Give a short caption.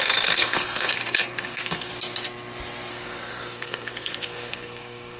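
Shadow Conspiracy half-link BMX chain being handled and fed onto the sprocket.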